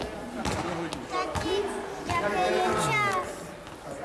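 Young voices calling and shouting in a gymnasium, with a few sharp thuds of a basketball bouncing on the hall floor in the first second or so.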